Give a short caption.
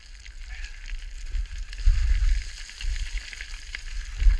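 Footsteps crunching down loose scree, with stones sliding and rattling underfoot and low thuds of each footfall jolting the camera.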